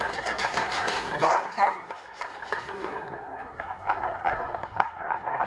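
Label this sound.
dog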